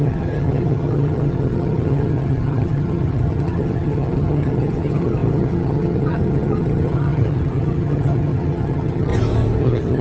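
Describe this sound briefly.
Ikarus 415T trolleybus riding under way, heard from inside.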